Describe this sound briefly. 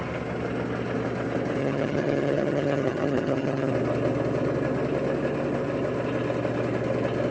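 LG washer-dryer combo spinning up fast, with the drum and motor giving a steady mechanical hum and vibration rumble. The load is not yet running smoothly.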